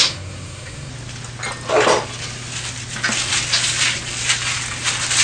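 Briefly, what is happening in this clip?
Abrasive cleaning wipe scrubbing the wrinkle-painted metal case of a Dumore tool post grinder: a couple of brief handling swishes.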